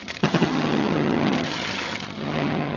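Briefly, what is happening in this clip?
Lynch Imports Head Banger 19-shot consumer firework cake firing.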